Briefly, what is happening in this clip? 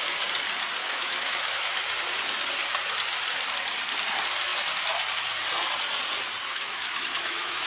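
Model electric trains (KATO E231 series and TOMIX 103 series) running on layout track: a steady, fine mechanical rattle of small wheels and drive gears over the rails, with a steady high whine beneath.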